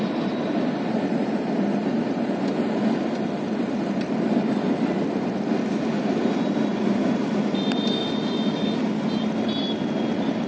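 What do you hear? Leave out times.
Steady low rumble of a car's engine and tyres while driving, heard from inside the cabin.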